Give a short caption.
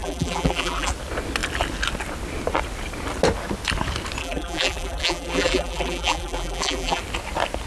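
A person chewing and biting into grilled field rat eaten by hand, with irregular sharp crunches, a few much louder than the rest.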